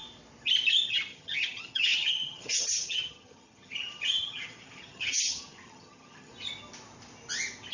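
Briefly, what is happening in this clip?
A budgerigar bathing in a small plastic bird bath, splashing the water with its wings in repeated short flurries, mixed with budgie chirps and chatter.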